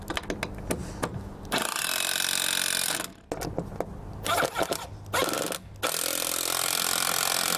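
DeWalt impact driver running in two bursts, one of about a second and a half and then a longer one from about five and a half seconds in, driving home the 5 mm bolts that hold a roof rail to the roof. Light clicks and knocks from handling the tool and bolts come before and between the bursts.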